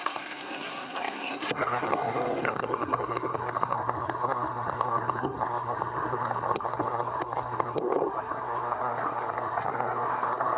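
Aquarium wet/dry filter system running: a steady pump hum under rushing, trickling water, getting suddenly louder about a second in. A few light clicks sit on top.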